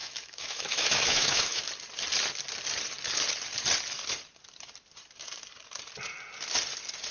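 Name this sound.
packaging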